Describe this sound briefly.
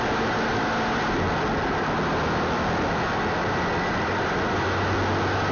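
Engine of a 602 cc-class dirt-track race car pulling hard, heard on board, very loud, with a steady high engine note.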